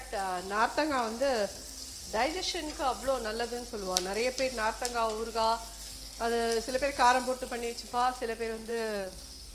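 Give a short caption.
Steady sizzle of food frying in oil in a kadai on a gas stove as a spoon stirs it, under a woman talking in short phrases that are the loudest sound.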